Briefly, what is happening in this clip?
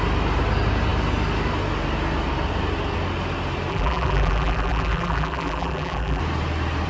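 Tractor diesel engine running under load while the front loader lifts and stacks large square hay bales.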